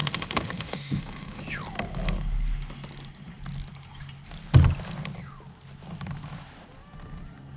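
Handling noise of fishing from a kayak as a small fish is reeled in on an ultralight spinning rod: a flurry of clicks and rattles from the reel and gear, then one sharp, loud knock about four and a half seconds in, followed by quieter fiddling.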